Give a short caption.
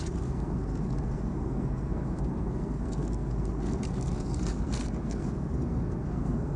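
Steady low rumble of jet engines and airflow heard inside an Airbus A330-200 cabin.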